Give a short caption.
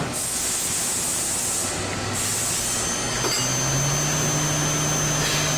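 Mazak SQT-15MSY CNC lathe running a machining cycle.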